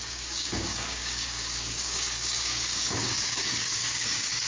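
Breaded shrimp deep-frying in a small pot of hot oil, a steady hissing sizzle, with a couple of soft knocks about a second in and again around three seconds.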